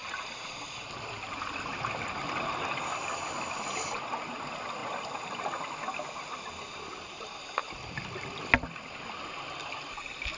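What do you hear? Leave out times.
Underwater ambience while scuba diving.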